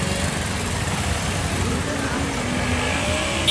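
Steady low rumble of a motor vehicle's engine and road noise, with faint voices in the middle.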